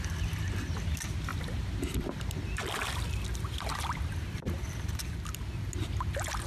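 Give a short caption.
A hooked fish splashing and thrashing at the water surface as it is reeled in on light line, a handful of short splashes over a steady low rumble.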